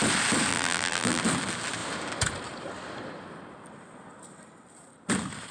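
Aerial fireworks: crackling shell bursts that fade over the first few seconds, a sharp bang about two and a half seconds in, a louder bang a little past five seconds, then a loud crackling burst near the end.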